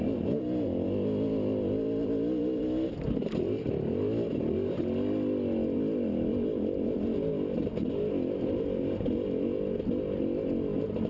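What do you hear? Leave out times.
Dirt bike engine running hard, its pitch rising and falling over and over with the throttle.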